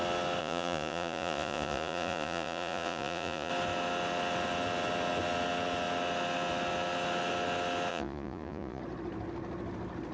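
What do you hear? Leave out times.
Steady drone of a boat's engine.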